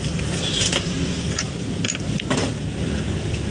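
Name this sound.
hand tools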